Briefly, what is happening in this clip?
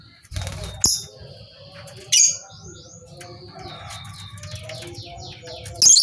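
Lovebirds calling.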